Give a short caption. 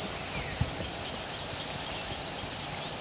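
A steady, high chorus of insects chirring in two continuous tones.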